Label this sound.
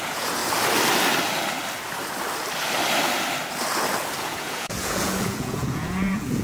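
water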